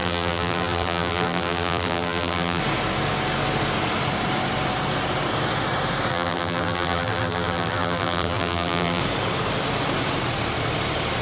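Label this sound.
tractor engine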